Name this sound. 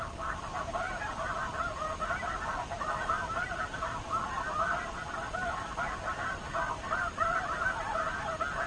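snow goose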